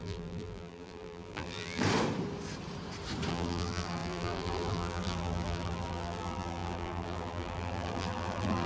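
A motor vehicle's engine running nearby, a steady low rumble that grows louder near the end. One loud sharp knock a little over one and a half seconds in.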